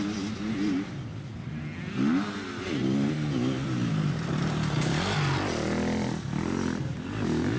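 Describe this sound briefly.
KTM 250 four-stroke single-cylinder enduro bike engine revving hard, its pitch repeatedly rising and falling through throttle bursts and gear changes on a dirt course.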